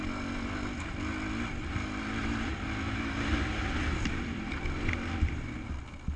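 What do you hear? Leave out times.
ATV engine running while the quad rides over a rough dirt trail, its pitch stepping up and down with the throttle, with sharp knocks from bumps.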